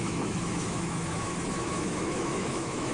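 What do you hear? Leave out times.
Container freight train hauled by a CC206 diesel-electric locomotive approaching and running past at close range.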